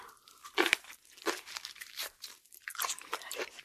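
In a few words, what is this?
chewing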